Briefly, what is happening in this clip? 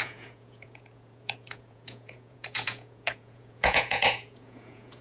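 Scattered light clicks and taps of a measuring spoon and spice jar while a teaspoon of ground cumin is measured out, a few louder clusters among them.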